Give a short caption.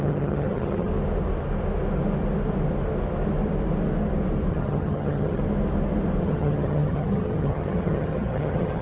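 A large ferry's engines running in a steady low drone while the ship turns away from the pier.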